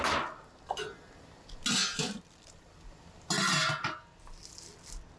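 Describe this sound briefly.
Dishes clattering in a food-stall kitchen.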